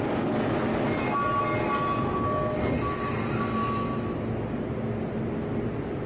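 Running sound inside a Toei 10-300 series subway car: traction-motor and inverter whine over a steady wheel-and-rail rumble, with a short falling whine about two and a half seconds in.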